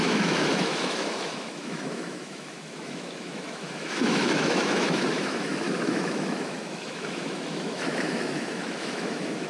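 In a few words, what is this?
waves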